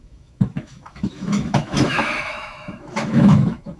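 Knocks and rustling of a person moving about a small room and sitting back down in a chair: two sharp knocks about half a second in, then handling and shuffling noise that is loudest near the end as he settles into the seat.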